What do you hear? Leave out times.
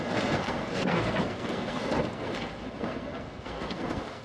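Dry firewood branches rustling and clattering as they are pulled from a car boot, carried and stacked.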